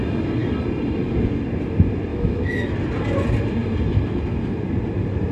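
Container freight train wagons rolling past: a steady rumble and clatter of wheels on the rails, with two brief faint high wheel squeals and one sharp knock about one and a half seconds in.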